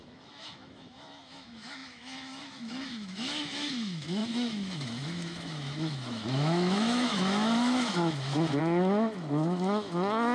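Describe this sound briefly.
Suzuki Swift rally car driven flat out, its engine note climbing through the revs and dropping again over and over with gear changes and lifts. The passes are cut together, with sudden jumps in loudness where the shot changes.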